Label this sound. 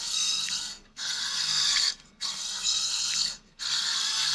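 toy motor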